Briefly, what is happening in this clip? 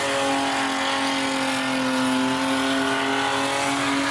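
Holden VR Commodore's 3.8-litre V6 held at high revs in a burnout, its spinning rear tyres screeching and smoking.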